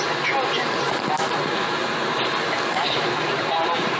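Indistinct background chatter over steady room noise, with a sharp click about one and a half seconds in and a fainter one near the end.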